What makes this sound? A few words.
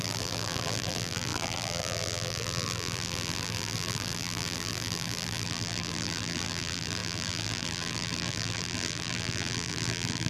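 motor vehicle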